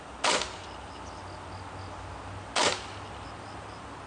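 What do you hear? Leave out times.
Tokyo Marui CQBR Block 1 gas blowback airsoft rifle firing.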